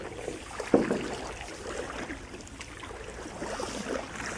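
Stand-up paddleboard paddle strokes in calm river water: a sharp splash as the blade dips in at the start and again about a second in, then water gurgling and dripping off the blade.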